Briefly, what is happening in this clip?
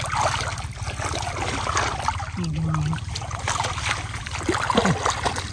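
Muddy water sloshing and splashing irregularly as hands grope through a shallow, silty ditch bottom for fish.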